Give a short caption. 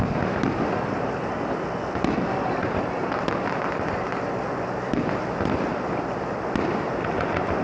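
Aerial fireworks shells bursting.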